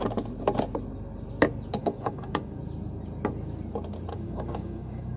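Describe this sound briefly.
Open-end spanner clicking against a nut on a scooter's electric horn as the loose nut is tightened.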